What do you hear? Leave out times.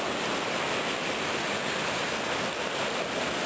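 Steady, even rush of whitewater rapids heard from aboard a cataraft running the current.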